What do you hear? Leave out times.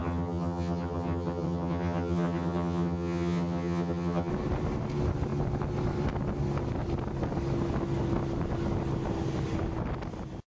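Evinrude 150 hp outboard motor running at speed with a steady drone, over the rush of the boat's wake and wind buffeting the microphone.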